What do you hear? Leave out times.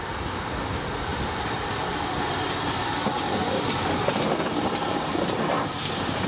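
Steam-hauled passenger train running slowly along a station platform, with wheels on the rails and some steam hiss.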